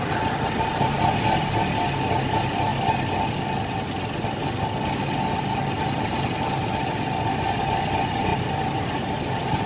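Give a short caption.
Small motorcycle engine of a tuk-tuk running steadily in slow traffic.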